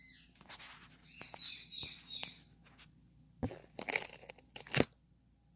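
Pet parrot calling: a run of quick whistled chirps, then several loud, harsh screeches near the end.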